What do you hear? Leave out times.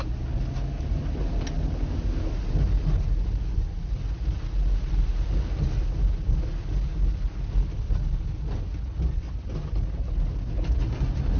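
Steady noise of a car driving through heavy rain, heard from inside the cabin: rain falling on the car and tyres on the wet road over a continuous low rumble.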